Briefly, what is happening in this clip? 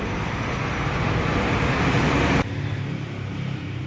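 Belarus MTZ-50 tractor's diesel engine running steadily.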